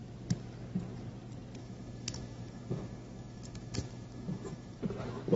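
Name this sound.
LEGO bricks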